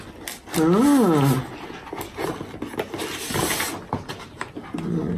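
Brown paper parcel being opened by hand: paper and cardboard rustling and tearing, with a few sharp clicks. About a second in, a short voiced tone rises and falls in pitch.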